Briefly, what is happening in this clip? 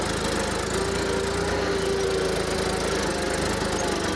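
Eicher 480 tractor's diesel engine running steadily under load while pulling a disc plough through dry soil.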